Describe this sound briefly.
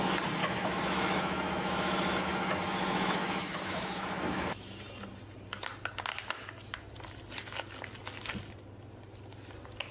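Spout-pouch filling and capping machine running.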